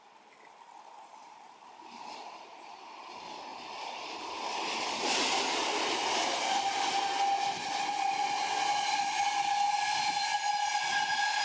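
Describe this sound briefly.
VR electric commuter train passing at speed.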